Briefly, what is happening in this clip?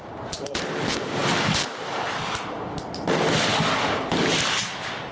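Glock 37 pistol in .45 GAP firing a string of shots at irregular intervals. Each sharp report trails off in reverberation under the covered firing line.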